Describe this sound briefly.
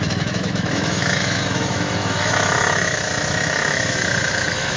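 Drag-racing motorcycle engine running loud and steady at high revs.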